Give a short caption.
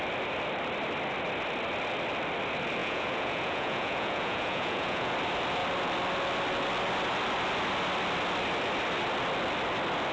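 Onboard-camera sound of an Easy Star RC plane in flight.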